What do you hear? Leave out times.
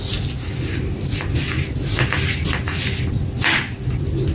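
Chef's knife slicing a tomato into wedges on a plastic cutting mat: irregular light taps and clicks of the blade meeting the mat.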